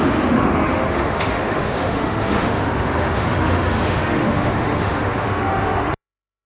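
Steady outdoor background noise with faint, short bird chirps scattered through it, cutting off suddenly into silence about six seconds in.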